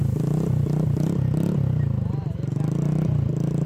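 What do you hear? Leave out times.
TVS Ntorq 125 scooter's single-cylinder four-stroke engine running through an aftermarket silencer held to the exhaust outlet, loud and shifting in pitch as the throttle is worked.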